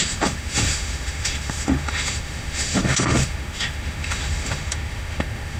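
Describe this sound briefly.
Shoes stepping on a hard tiled floor: irregular taps and knocks.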